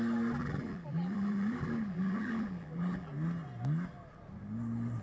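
Off-road 4x4 engine revving up and down over and over as the driver blips and works the throttle through mud, about one to two swells a second. It eases off near the end.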